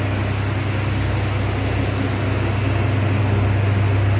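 Steady low electrical hum with a constant hiss under it, growing a little louder near the end.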